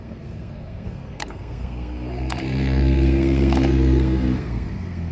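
A motor vehicle's engine passes out of sight, growing louder to a peak about three to four seconds in and then fading. Four sharp clicks are spaced through it.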